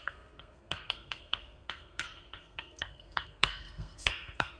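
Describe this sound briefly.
Chalk writing on a chalkboard.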